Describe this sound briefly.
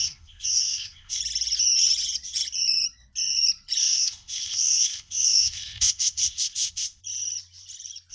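Budgerigars calling.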